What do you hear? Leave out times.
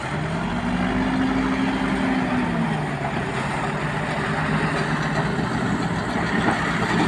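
Diesel engine of a backhoe loader running and revving up and down repeatedly as it scoops, carries and dumps earth, with other earthmoving machines running in the background.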